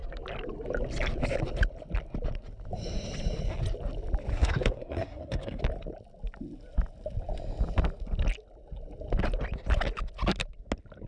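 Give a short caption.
Scuba regulator exhaust bubbles gurgling and crackling underwater, heard through a GoPro's waterproof housing. The noise comes in repeated surges with short lulls between them.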